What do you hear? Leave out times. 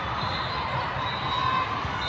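Indoor volleyball play.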